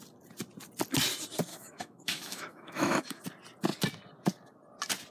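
Sharp thumps of a soccer ball being kicked on grass, the loudest about half a second in and another about three and a half seconds in, among light footsteps and rustling.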